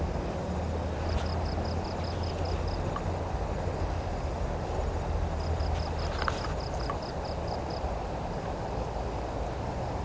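Steady rush of a fast-flowing river, with an insect calling in two short runs of quick, even high pulses, each about two seconds long: one at about a second in, one at about five and a half seconds in.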